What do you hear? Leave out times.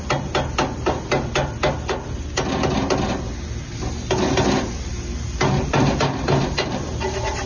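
Thin-sliced beef sizzling on a cast iron griddle while a flat steel spatula scrapes and chops the meat against the iron.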